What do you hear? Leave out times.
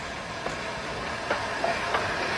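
Peppercorn A1 Pacific steam locomotive No. 60163 Tornado rolling slowly past close by, tender first, with sharp clicks of its wheels over rail joints at irregular intervals. The sound grows louder as the tender and driving wheels draw level.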